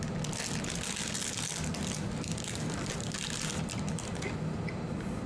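Plastic cookie wrappers being crinkled and torn open, a dense, continuous run of crackles.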